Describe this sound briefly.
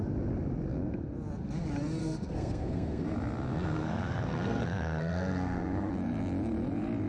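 Motocross bike engine ridden hard on the track, revving up and falling back again and again as the throttle opens and closes.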